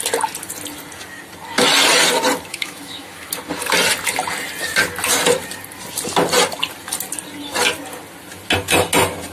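A hand swishing and splashing through watery biryani masala in a steel pot, in intermittent swirls. A few sharp clinks of a steel ladle against the pot come near the end.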